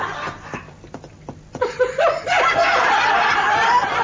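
Audience laughter that dies down within the first second, then swells up again about two seconds in and fades near the end.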